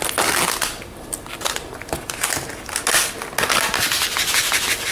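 Plastic pouch of PE fish-food pellets rustling as it is handled and opened, in irregular rustles with a few sharper clicks about three seconds in.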